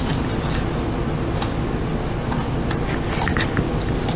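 A utensil clicking and scraping against a mixing bowl as eggs and sugar are stirred into a paste: light, irregular ticks, with a few close together about three and a half seconds in.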